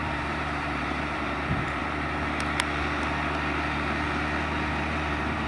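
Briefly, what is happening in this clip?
New Holland T6050 tractor's diesel engine running steadily while ploughing with a four-furrow Kverneland plough, with a thin high whine above the engine note.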